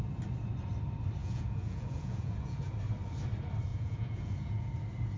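Fuzhou Metro Line 1 subway train running, heard from inside the car: a loud, steady rumble of the car on the rails, with a faint steady whine above it.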